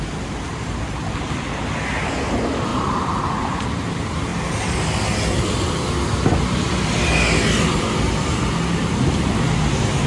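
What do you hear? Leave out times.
City street traffic: a steady rumble of engines and tyres, with several vehicles passing close by, one after another.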